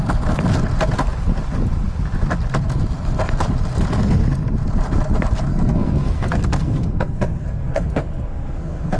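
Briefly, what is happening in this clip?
Longboard wheels rolling on a concrete path: a steady low rumble with frequent sharp clicks as the wheels cross the seams in the pavement.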